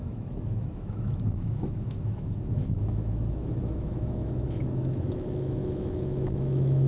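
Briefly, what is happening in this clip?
Car engine and road noise heard from inside the cabin of a slowly driven car.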